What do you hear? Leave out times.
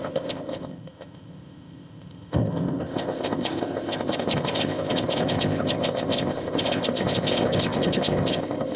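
Cold diesel engine of an old wheeled compactor running hard with a heavy rapid clatter, smoking black just after a cold start.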